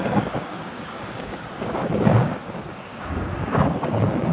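Wind buffeting the microphone of a camera on a moving bicycle: a low, rushing rumble that swells and drops in uneven gusts, loudest near the middle.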